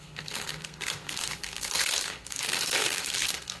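Brush packaging rustling and crinkling in the hands as it is handled and worked at to get it open. The sound comes in irregular fits and starts, quieter in the first second.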